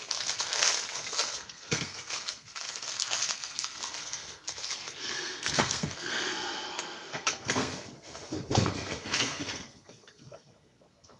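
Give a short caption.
Hard plastic toy parts and packaging being handled.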